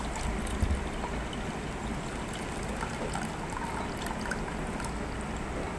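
Rinse water trickling faintly as it is poured off washed glutinous rice, from a stainless steel bowl into a ceramic bowl.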